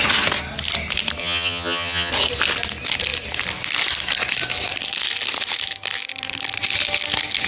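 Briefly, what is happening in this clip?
Paper wrapper of a vintage trading-card pack being torn and crinkled by hand, in irregular crackles and rustles as the cards are worked out of it.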